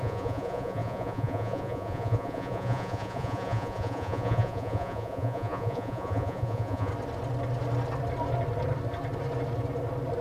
Timuran Express from Johor Bharu and Jeranut
(zoom H2, contact mic)
Johor, Malaysia